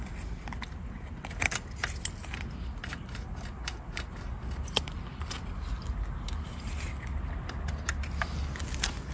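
A bunch of keys clinking and ticking as a hand handles them, in irregular small clicks, over a low rumble.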